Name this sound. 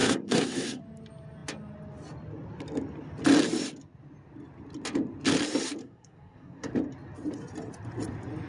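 cordless drill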